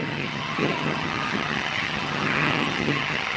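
A CASA/IPTN NC-212 Aviocar taxiing, its twin turboprop engines running steadily with a faint whine, over an uneven low rumble.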